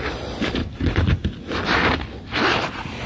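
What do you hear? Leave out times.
Nylon and mesh seat fabric of a folding camping chair rustling in several swells as it is handled and worked onto the chair's poles.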